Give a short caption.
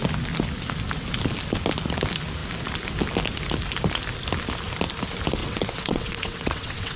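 Steady rain falling close by: an even patter with many separate drops landing irregularly as sharp taps.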